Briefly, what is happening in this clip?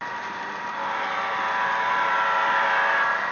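Model train sound system sounding a diesel horn.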